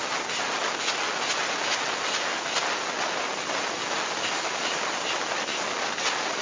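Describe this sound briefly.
Fiber laser tube cutting machine fly-cutting holes in a metal tube: a steady, loud hiss from the cutting head, broken by sharp clicks that come in quick runs of several at a time.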